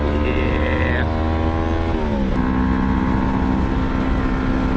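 Yamaha YZF-R3's parallel-twin engine running under way. The revs drop about two seconds in, then hold steady at a lower pitch.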